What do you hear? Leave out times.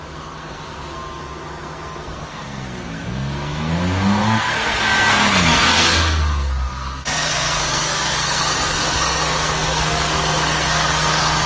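A 1992 Suzuki Carry kei dump truck's 657 cc F6A engine.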